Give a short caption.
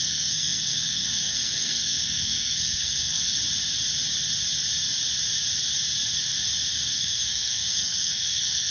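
Steady, high-pitched chorus of insects, unbroken throughout, with a faint low hum beneath.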